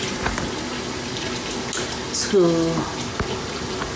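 Kitchen tap running steadily into a sink, with two sharp clicks in the second half.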